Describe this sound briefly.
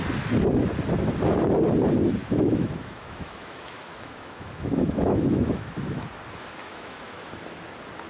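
Wind buffeting a moving microphone, with rustling as it pushes through scrub. The rumbling comes in irregular gusts.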